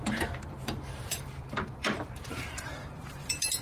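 Metal tools and parts clinking: a few sharp separate clicks and knocks, then a quick run of bright, ringing metallic clinks near the end.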